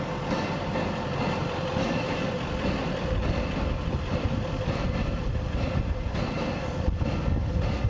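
Nickel Plate 765, a Berkshire-type steam locomotive, standing with steam up: a steady hiss with an even hum from its running machinery, heard right beside the driving wheels. A low rumble grows about three seconds in.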